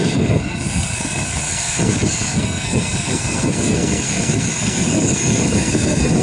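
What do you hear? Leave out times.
Small electric motors of a radio-controlled model excavator whining steadily while it digs and swings its arm, over a constant low rumble.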